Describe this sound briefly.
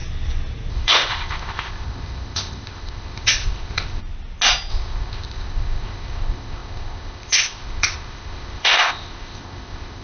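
Sharp clicks of hard pistachio shells as fresh pistachios are hulled by hand, about eight at irregular intervals, a few with a brief ring.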